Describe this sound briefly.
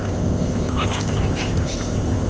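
Male tufted ducks giving their courtship calls.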